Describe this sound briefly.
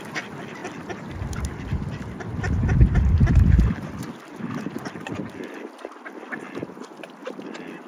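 A flock of mallards calling on pond ice.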